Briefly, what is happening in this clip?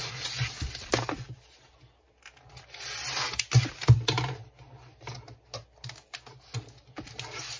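Cardboard comic mailer being handled and opened by hand: irregular tearing, rubbing and scraping of cardboard and tape against the desk, broken by short pauses and a few sharp knocks.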